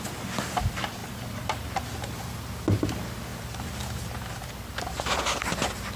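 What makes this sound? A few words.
hamster ball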